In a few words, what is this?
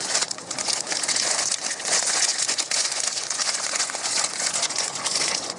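plastic packaging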